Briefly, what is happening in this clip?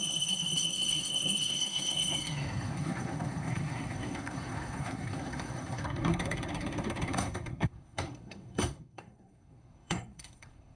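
Metal lathe cutting brass.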